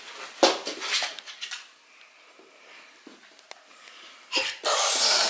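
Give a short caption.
Pet dog sounds close by.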